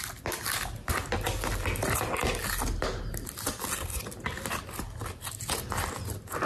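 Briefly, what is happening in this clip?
Hands working glossy white slime: many short, sticky clicks and crackles as the slime is pressed, peeled, stretched and folded, coming in busier clusters now and then.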